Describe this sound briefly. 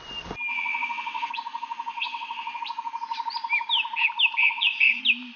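Woodland birds calling: a steady, rapidly pulsing trill runs under short sharp chips.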